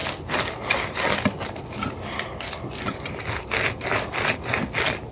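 Slime being kneaded and squeezed by hand, giving a run of quick, irregular little clicks and crackles.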